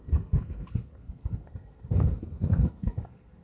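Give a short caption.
Footsteps and the jostling of a handheld recorder while walking on a concrete sidewalk.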